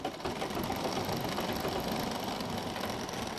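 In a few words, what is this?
sewing machine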